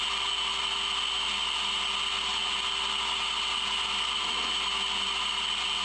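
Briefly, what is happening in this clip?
Emco Unimat SL mini lathe, converted to CNC, running with a steady whine as it turns a metal part.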